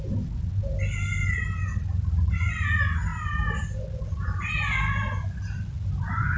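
A cat meowing: three calls in a row, each about a second long, then a fourth, rougher call near the end, over a steady low rumble.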